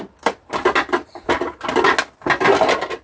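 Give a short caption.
Small plastic electrical appliances being handled and their mains cables cut away with a hand tool.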